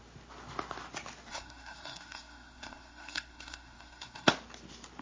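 Hands working a stiff paperboard product box open: faint scraping and rubbing of card, with one sharp snap about four seconds in.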